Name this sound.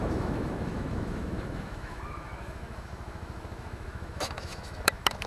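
road noise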